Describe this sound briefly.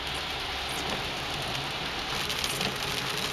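Heavy rain striking a car's windshield and body, heard from inside the moving car, over the steady hiss of tyres on the wet freeway.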